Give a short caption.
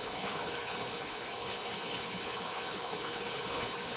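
Table saw running and ripping a board of old plastic-laminate countertop: a steady motor and blade whine under the hiss of the cut, which shifts a few times as the board is fed through.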